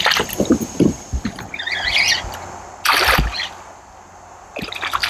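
Water splashing in short irregular bursts as a fish thrashes at the surface, with one louder burst a little past the middle.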